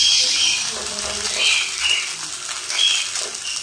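A dosa faintly sizzling as it fries in ghee in a non-stick pan, with short high chirps repeating every half second or so through it.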